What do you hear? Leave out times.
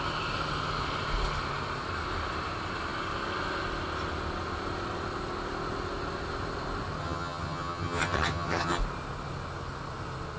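Suzuki Raider 150 Fi's single-cylinder engine running steadily while riding, with wind noise on the microphone.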